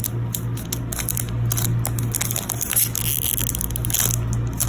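Foil booster pack wrapper crinkling as it is handled and flexed, a string of short sharp crackles over a steady low hum.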